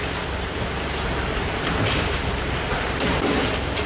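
Hailstorm heard from inside a car: a steady hiss of falling hail and rain, with a few sharp knocks of hailstones striking, the loudest around three and a half seconds in.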